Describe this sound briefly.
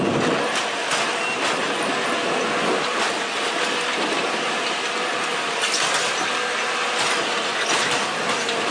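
A hydraulic railroad tie inserter running steadily, with a whine over its engine. Its head clatters against ballast and wood as it pushes a new wooden crosstie in under the rail.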